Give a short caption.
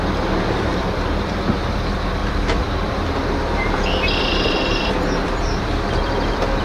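Steady low hum of a vehicle engine as the boat trailer is backed down a launch ramp.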